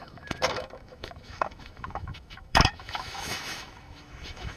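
Knife clicking and scraping against a metal frying pan while raw chicken is cut up, with a sharp knock about three seconds in followed by a short rasping scrape.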